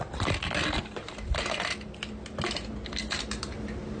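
Sheet of drawing paper rustling and being handled, an irregular run of crinkles and small taps, the strongest within the first second.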